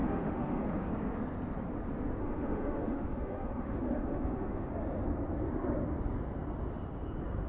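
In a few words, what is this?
aircraft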